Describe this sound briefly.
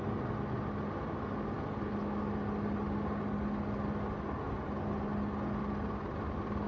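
Airbus A330neo's Rolls-Royce Trent 7000 turbofan engines running at taxi idle as the airliner rolls slowly along the runway, a steady low hum.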